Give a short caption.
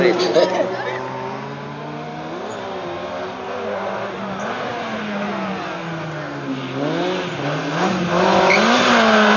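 Citroën Saxo race car's engine revving hard, its pitch climbing and dropping again and again as the driver accelerates and lifts between cones.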